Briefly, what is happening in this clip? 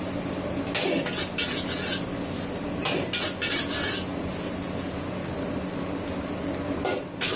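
Metal spatulas clanging and scraping against a black steel wok as noodles are stir-fried and tossed, in irregular knocks, sometimes several in quick succession. A steady hum runs underneath.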